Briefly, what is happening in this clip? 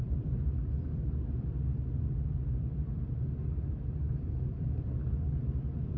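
Steady low rumble of a V/Line passenger train running at speed, heard from inside the carriage.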